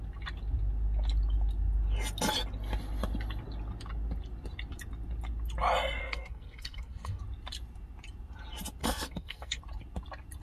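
A person eating hot instant beef rice porridge with a plastic spoon: quiet chewing and mouth noises, with the spoon clicking and scraping in the cup. Three louder sharp sounds come about two and a half, five and a half and nine seconds in.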